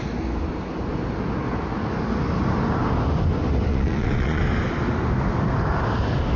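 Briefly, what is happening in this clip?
Steady wind and tyre noise from a car driving along a highway, growing a little louder.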